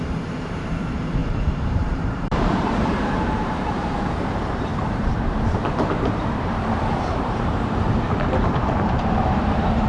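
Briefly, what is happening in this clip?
City street ambience: vehicle traffic passing.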